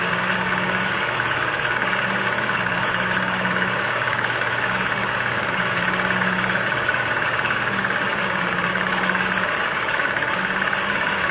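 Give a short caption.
16 mm film projector running.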